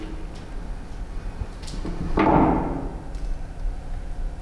Sound effects > Objects / House appliances
Bomb shelter door locking mechanism 1
In the basement of our apartment building, there is a bomb shelter with heavy metal doors, kind of like submarine doors. This is the sound of its locking mechanism.
closing, door, doors, heavy, metal, opening, shelter